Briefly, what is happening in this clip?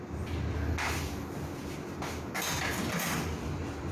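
Kitchen clatter: scattered knocks and bumps of things being handled.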